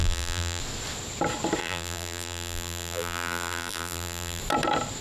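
Fiskars scissors snipping through a quail carcass's joints and bones: a few short snips, with a quick loud double snip near the end.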